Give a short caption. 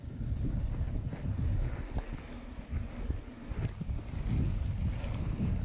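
Wind buffeting the microphone of a handlebar-mounted action camera on a mountain bike riding a dirt track, a loud, steady rumble.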